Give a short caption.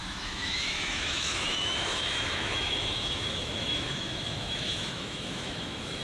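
Gulfstream G280 business jet's twin Honeywell HTF7250G turbofans whining steadily while taxiing.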